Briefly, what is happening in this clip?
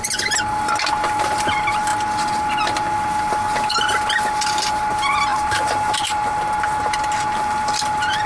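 Clicks, light knocks and plastic-bag rustling from groceries being handled and put away in a refrigerator.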